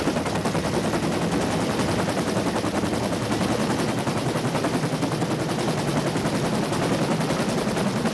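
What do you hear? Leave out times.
Bell UH-1 Huey helicopter's two-bladed main rotor beating in a steady rapid chop over its turbine whine, heard from inside the open cabin as it descends to land.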